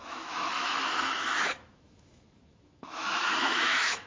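Stiff-bristled hand brush sweeping sawdust off a freshly sawn walnut slab: two long scraping strokes, the first about a second and a half long, the second about a second, with a short pause between.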